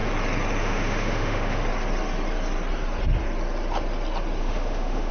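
Induction cooker running under a hot wok of stir-fried potatoes: a steady low hum with an even hiss, and one soft thump about three seconds in.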